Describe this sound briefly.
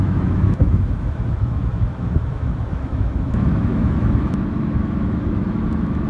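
Steady car cabin noise while driving: engine hum and tyre rumble on the road, heard from inside the car. The rumble shifts in tone abruptly several times.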